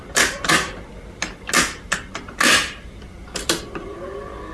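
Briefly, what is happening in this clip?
Nakamichi 600II cassette deck's piano-key transport buttons being pressed.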